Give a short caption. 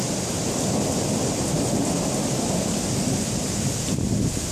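Rolling thunder rumbling and slowly dying away.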